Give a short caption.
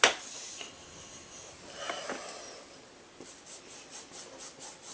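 Hands handling a painted canvas.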